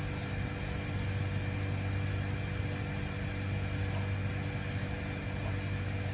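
A steady low mechanical hum with a faint high whine, holding level throughout.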